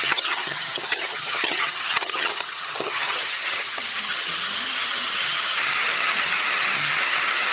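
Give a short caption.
Metal spoon stirring raw chicken pieces in a metal kadai, clinking and scraping against the pan, over chicken frying with a steady sizzle.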